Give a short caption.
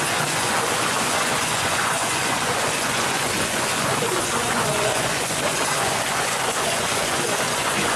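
Heavy downpour of a thunderstorm drumming on roofs and paving, a steady dense hiss of rain with no letup.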